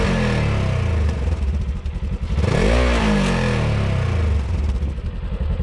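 Polaris RZR S 1000's 999 cc parallel-twin engine revved through its muffler: coming down from a rev at the start, a second rev about three seconds in, then settling to a rough idle near the end.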